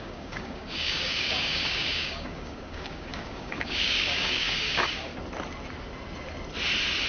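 Victorian Railways J class steam locomotive J549 hissing steam from its cylinder drain cocks as it creeps forward, in three long bursts about three seconds apart.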